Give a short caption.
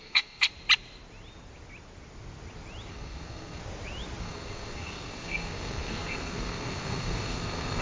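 Outdoor forest sound through a nest-camera microphone.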